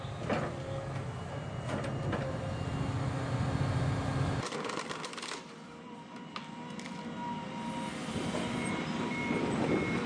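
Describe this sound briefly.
Excavator's diesel engine and hydraulics running under load as it works a hydraulic tree shear, with a steady whine and engine drone.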